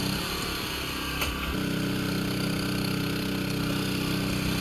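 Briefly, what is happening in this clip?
Steady motor hum of electrofishing equipment, cutting out and coming back in several times. There are a few short knocks and splashes in the water.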